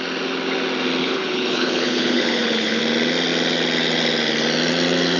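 D-50 crawler bulldozer's diesel engine running steadily as the dozer pushes earth with its blade, its note dipping slightly in pitch about halfway through before settling.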